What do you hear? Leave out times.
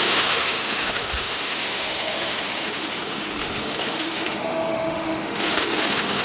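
Shark upright vacuum cleaner running over carpet: a steady motor whine over the rush of suction air, rising and falling as the head is pushed back and forth.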